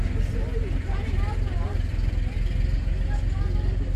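Distant voices talking over a steady low rumble.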